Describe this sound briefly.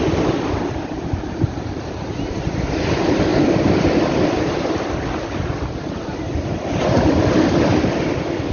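Sea surf with large waves breaking on the shore.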